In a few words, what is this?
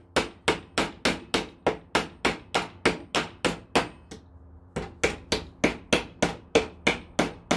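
hammer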